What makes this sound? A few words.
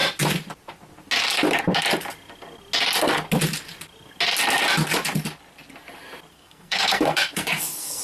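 bowling pins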